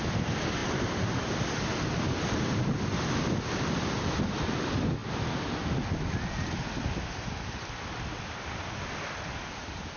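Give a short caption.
Sea surf rushing in over rocks, with strong wind buffeting the microphone.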